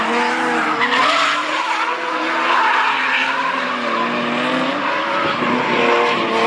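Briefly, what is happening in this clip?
Drift cars' engines revving and tyres squealing as they slide sideways.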